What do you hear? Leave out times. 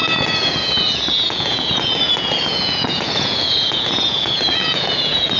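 A New Year's fireworks display going off.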